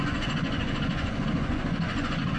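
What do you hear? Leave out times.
Diesel engine of a loaded inland cargo ship running as the vessel passes.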